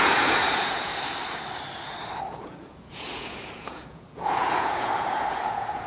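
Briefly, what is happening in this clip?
A man breathing deeply and slowly in and out, a few long audible breaths.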